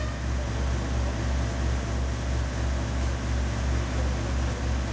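Fire engine running steadily at the scene, a low engine rumble that throbs gently and evenly under a constant hiss.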